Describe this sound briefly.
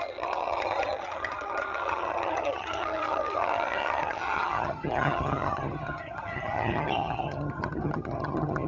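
A group of young footballers shouting and cheering together, many excited voices overlapping loudly, celebrating a goal.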